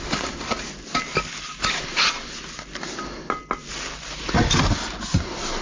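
Metal shaker cups being handled, knocking and clinking together with short metallic rings, amid rustling of packaging.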